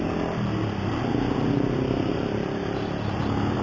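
Keeway CR152 motorcycle engine running in traffic, its pitch rising and falling with the throttle.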